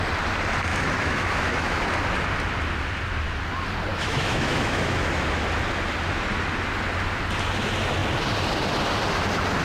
Bridlington, Park and Ride, Bridlington, UK - south prom bridlington ... falling tide ...
south prom bridlington ... falling tide ... xlr sass on tripod to zoom h5 ... long time since have been able to record th ewaves ...